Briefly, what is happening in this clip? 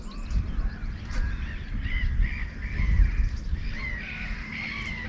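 Wild birds calling: a string of short arched calls throughout.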